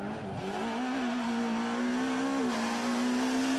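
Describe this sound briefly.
Nissan Group A hill-climb car's engine at full throttle, revs climbing and dropping back with each gear change.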